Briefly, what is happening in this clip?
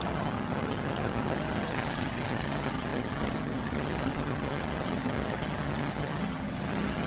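Cars driving past one after another at close range, engines running and tyres on the road.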